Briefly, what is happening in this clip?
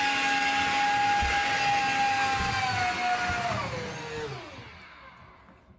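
High whine of a small electric motor driving a 3-inch propeller on an RC hovercraft. The pitch rises as it spins up and wavers slightly as the throttle changes.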